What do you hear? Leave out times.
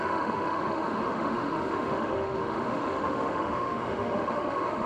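Sur-Ron X electric dirt bike riding along, its electric motor whining in several held tones that shift and slowly rise and fall in pitch as the speed changes, over steady road and wind noise.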